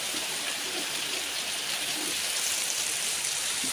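Heavy rain pouring steadily onto wet concrete and leaves, a dense even hiss.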